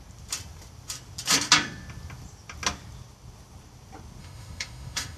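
Scattered metal clanks, knocks and scraping as the belt-tensioner tube on a Snapper riding mower is worked in and out by hand through its loosened clamp to set the deck-belt tension. The loudest knocks come about a second in, with several more sharp clicks near the end.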